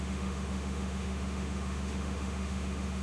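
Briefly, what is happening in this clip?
The engine powering a Foley Belsaw M-14 circle sawmill runs at a steady speed.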